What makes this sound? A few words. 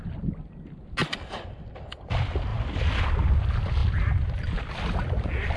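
shotgun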